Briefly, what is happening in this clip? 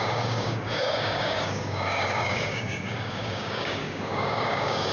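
A man breathing heavily and unevenly.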